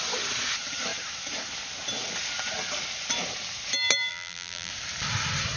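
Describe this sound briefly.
Leafy greens and potato sticks sizzling in mustard oil in a steel wok while a spatula stirs and scrapes them.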